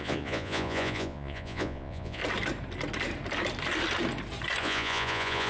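Steel hydraulic floor jack stuck under a car being worked free and pulled out: a fast, irregular clatter of metallic clicks and rattles from the jack's handle, frame and wheels on a concrete floor.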